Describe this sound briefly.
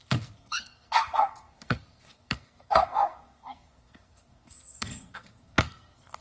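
Basketball bouncing on an asphalt driveway and striking a portable hoop's backboard and rim, in irregular sharp knocks and thunks.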